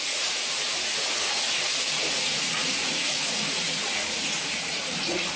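Water running steadily from a wall tap into a partly filled plastic bucket.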